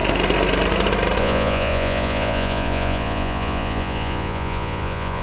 neoscenes: construction, lawn mowers, and blowers